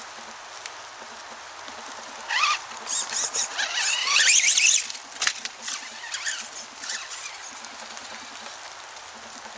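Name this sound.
RC car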